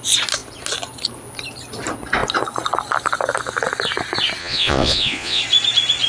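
A plastic Fanta bottle is twisted open with short hisses of escaping gas. Orange soda is then poured into a drinking glass, glugging and fizzing, and the pitch rises toward the end as the glass fills. There is a single thump about four and a half seconds in.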